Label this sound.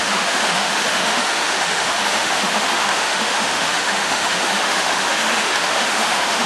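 stream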